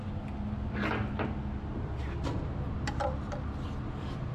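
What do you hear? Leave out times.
Scattered knocks and clunks as a rubber oil hose is handled and fed into a truck engine's oil fill tube, over a steady low hum.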